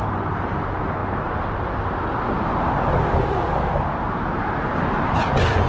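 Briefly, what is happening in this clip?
Steady road traffic noise as cars pass along the road.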